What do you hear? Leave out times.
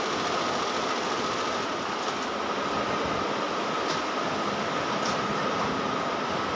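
Diamond multi-head computerized embroidery machine running, its many needle heads stitching together in a steady, dense mechanical clatter with a constant high whine.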